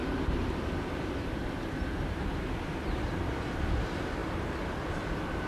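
Steady rumble of jet airliner engines heard from afar, with a faint high whine that comes and goes.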